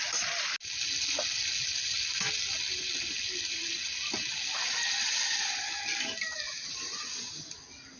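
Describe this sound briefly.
Chicken curry sizzling in a metal kadai while a metal spatula stirs and turns it, scraping and clinking against the pan now and then.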